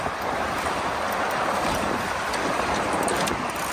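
Steady wind buffeting the microphone on an open boat, over the wash of choppy water.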